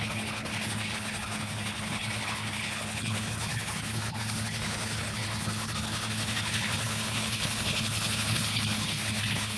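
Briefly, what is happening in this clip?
Tractor engine running steadily under PTO load, driving the compressor of an Olmi 400R air-impulse deleafer, with a rushing hiss from the air blasts stripping leaves.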